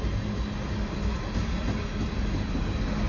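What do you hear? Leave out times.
Freight cars of a manifest train, tank cars and covered hoppers, rolling steadily past: a continuous rumble of steel wheels on rail with faint clicking over the rail joints. A steady low hum runs underneath.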